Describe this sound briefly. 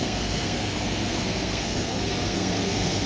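Steady background noise: an even hiss over a low hum, with no other events.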